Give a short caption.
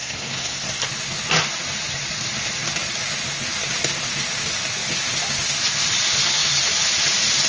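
Lamb pieces sizzling steadily in a hot stainless steel frying pan.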